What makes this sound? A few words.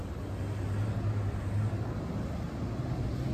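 truck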